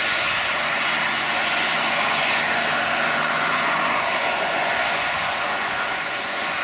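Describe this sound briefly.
Multirotor drone's propellers buzzing steadily with a whining hum.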